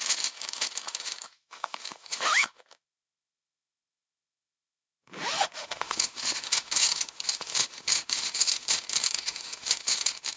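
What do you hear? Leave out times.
Hands rummaging in a zippered pencil case full of pencils: dense rustling, rattling and rasping zip noise in long spells.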